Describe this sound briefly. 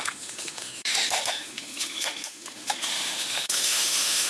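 Water splashing and sloshing in a basin as things are scrubbed and washed by hand, with irregular knocks and clatter against the bowl.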